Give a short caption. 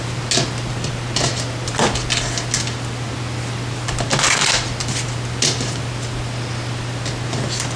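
A deck of tarot cards being shuffled by hand on a table.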